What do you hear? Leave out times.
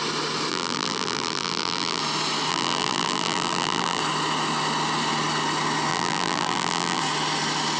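Toyota Hilux pickup's engine held at high revs under load while its tyres spin in mud, clawing up a riverbank. The revs stay steady, dipping briefly a few times.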